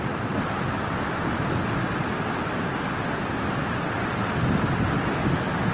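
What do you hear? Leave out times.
Floodwater rushing through the open sluice gates of a dam and churning in the river below: a loud, steady rush of white water.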